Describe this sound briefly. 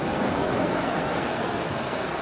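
Steady noise of ocean surf breaking on the beach.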